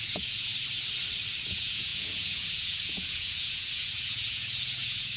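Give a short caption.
A steady, dense, high-pitched chorus of wildlife calls: wetland ambience that holds an even level without a break.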